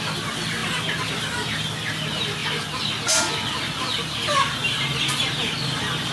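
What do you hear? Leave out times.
A flock of farmyard poultry calling and chirping continuously over a low steady hum.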